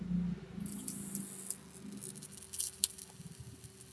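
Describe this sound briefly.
Coil of a SteamBoy Storm Rider 2.3 rebuildable atomizer firing on freshly dripped e-liquid.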